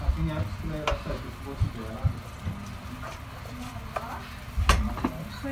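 Oil sizzling in a frying pan while a wooden spatula stirs and scrapes across it, with a few sharp knocks of the spatula against the pan.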